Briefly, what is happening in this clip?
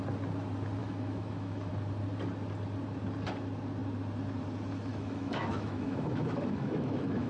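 A steady low mechanical hum with a few sharp knocks and clatters over it.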